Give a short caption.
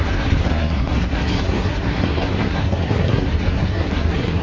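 Freight cars of a long freight train rolling past: tank cars, boxcars and lumber-laden flatcars, with a steady, heavy rumble of steel wheels on rail and the clickety-clack of wheels over the rail joints.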